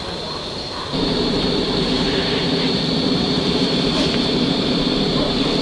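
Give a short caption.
Portable gas stove burner lit under the cauldron: a couple of faint clicks.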